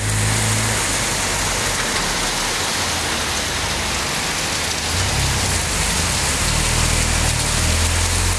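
Heavy rain falling on a flooded street, a steady hiss, with the low hum of a pickup truck's engine as it drives through the floodwater, strongest in the second half.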